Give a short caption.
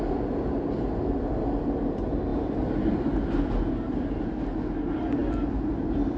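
SEPTA Market-Frankford Line ADtranz M4 subway train running steadily through the tunnel, with wheel-on-rail rumble.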